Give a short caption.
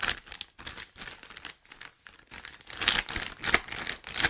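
Plastic bag crinkling and crumpling in a continuous run of irregular crackles.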